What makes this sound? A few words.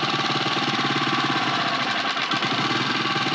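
small engine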